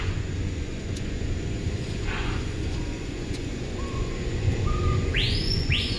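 Vehicle driving on an unpaved dirt road, heard from inside the cabin: a steady low rumble with two brief hisses. Near the end come two long whistled notes, each rising, holding and falling.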